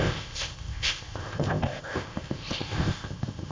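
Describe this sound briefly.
Hands working a rubber air intake snorkel and its hose clamp into place: the rubber duct rubs and creaks under a run of small clicks and rattles.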